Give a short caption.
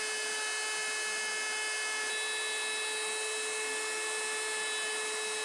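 A DIY CNC router's spindle motor running at a steady speed while its engraving bit cuts grooves into a sheet of board. It makes an even, high whine made of several held tones over a constant hiss of cutting.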